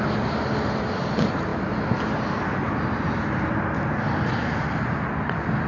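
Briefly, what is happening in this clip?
A steady low mechanical hum over outdoor background noise.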